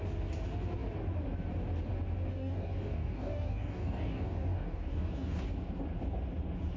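Scania K230UB city bus under way, heard from inside the passenger cabin: its engine and driveline give a loud, steady low drone with a faint whine that drifts up and down. A few brief rattles from the body come through, about half a second in and again near the end.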